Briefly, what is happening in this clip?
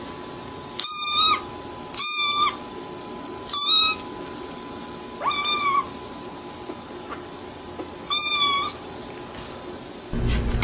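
Domestic cats meowing in a string of separate clips.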